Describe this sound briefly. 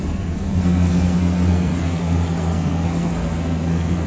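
A boat engine running steadily with a low hum, over a hiss of wind and surf.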